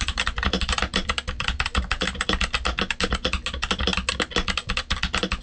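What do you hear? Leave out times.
Fast, continuous typing on a Redragon K530 Pro budget mechanical keyboard fitted with switch pads, lubed Redragon Brown tactile switches and OEM-profile double-shot ABS keycaps: a dense, unbroken stream of keystrokes.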